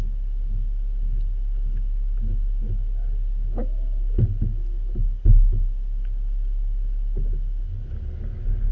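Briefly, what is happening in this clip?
Audi S5 idling with a steady low hum and a few light knocks.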